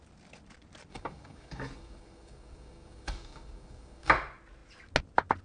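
Kitchen knife cutting napa cabbage leaves on a wooden cutting board: a few faint rustles and clicks, then a louder crunch about four seconds in, followed by several sharp knife taps on the board near the end.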